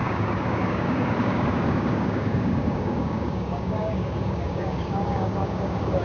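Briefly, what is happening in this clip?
Steady engine rumble of idling emergency vehicles.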